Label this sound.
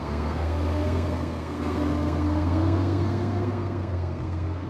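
fire engine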